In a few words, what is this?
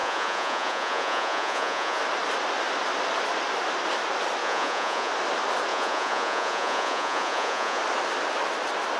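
wind and surf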